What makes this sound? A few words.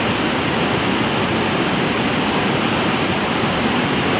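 river rapids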